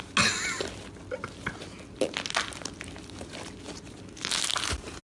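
Hands squeezing and stretching a stretchy, foamy shaving-cream slime, making crackling, crinkling squelches in three bursts, the last the loudest. The sound then cuts out for a moment.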